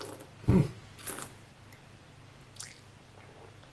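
A man's closed-mouth 'mm' of approval about a second in, then a few faint, brief wet mouth sounds of tasting: lip smacks and swallowing after a sip.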